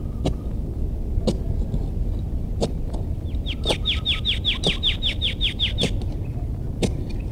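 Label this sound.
footsteps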